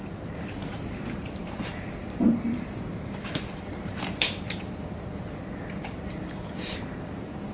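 Hand-eating sounds: fingers mixing rice on a stainless steel plate, along with chewing, giving scattered short clicks and smacks. The sharpest comes about four and a half seconds in.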